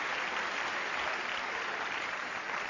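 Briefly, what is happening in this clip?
Theatre audience applauding.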